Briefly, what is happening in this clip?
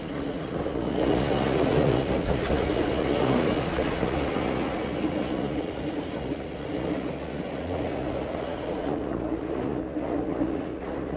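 Mountain bike being ridden along a dirt singletrack trail.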